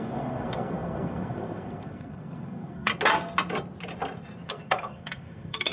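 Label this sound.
torque wrench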